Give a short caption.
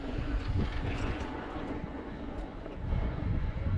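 Mountain bike ridden over a rocky trail: wind buffeting the microphone, tyres rolling over rock and the bike rattling, with several sharp knocks from hits on the terrain.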